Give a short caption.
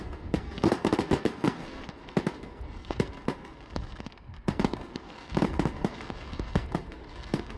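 Fireworks display.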